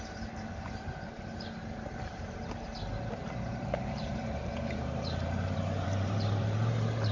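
Street sound: a motor vehicle's low engine hum builds from about three seconds in and is loudest near the end, while small birds chirp in short high notes throughout.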